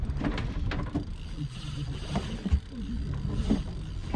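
Spinning fishing reel working as a hooked ladyfish is brought in: rapid irregular mechanical clicking from the reel's gears and drag.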